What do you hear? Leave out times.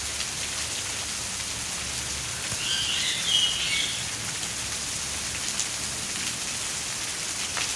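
Steady rain-like hiss throughout. It is broken by a few short crinkles and rustles of plastic packaging being handled.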